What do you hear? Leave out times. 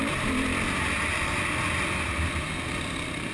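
Motocross dirt bike engine being ridden hard, its revs rising and falling repeatedly through gear changes and corners, heard close up from an onboard camera.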